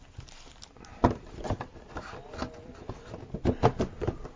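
Hands handling cardboard trading-card hobby boxes: scattered light taps and knocks of the boxes with soft rustling. The sharpest tap comes about a second in, and several come close together near the end.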